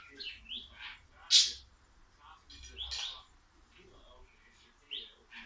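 Budgerigar giving a string of short chirps and warbling calls, the loudest a sharp chirp about one and a half seconds in.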